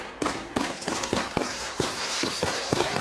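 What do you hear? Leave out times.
Firework battery, Albert's Barbie's Boy (48 shots of 20 and 24 mm), firing.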